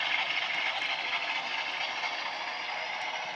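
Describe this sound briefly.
Model Class 47 diesel engine sound playing from the locomotive's DCC sound decoder through a small tablet speaker, with the rattle of the model train running on the track.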